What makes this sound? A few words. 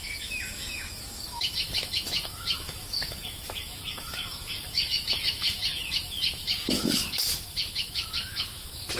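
pouring water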